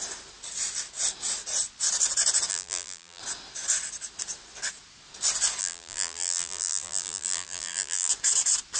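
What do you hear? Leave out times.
Black felt-tip marker scratching across paper in quick scribbling strokes, coming in bursts with a few short pauses.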